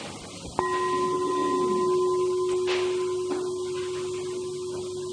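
Metal singing bowl struck once with a wooden striker about half a second in, then ringing on with a steady low tone and a higher overtone that fade slowly.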